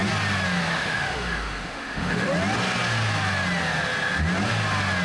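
Mercedes CLK 200 Kompressor's supercharged four-cylinder engine being revved through an aftermarket Ultrasport exhaust. Its pitch climbs sharply about four times, is held up, then falls away. A high supercharger whine rides over the exhaust note.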